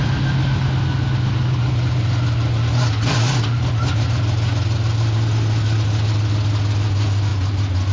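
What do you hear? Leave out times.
Dirt-track stock car's engine heard from inside the cockpit, dropping from about 2,300 rpm to a steady near-idle around 1,300 rpm.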